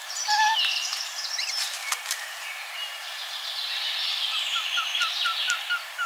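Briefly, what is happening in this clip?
Other birds singing in the surrounding woodland throughout, and a Eurasian sparrowhawk calling at its nest.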